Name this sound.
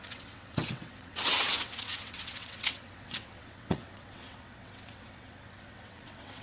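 wax paper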